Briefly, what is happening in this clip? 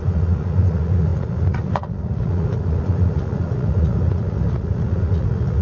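Cabin noise of a JAC T5 crossover on the move: its 1.5 flex-fuel engine and the road make a steady low rumble.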